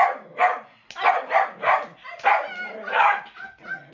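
Small terrier barking rapidly and repeatedly, around ten short sharp barks at two to three a second, excited barking at two people play-fighting beside it.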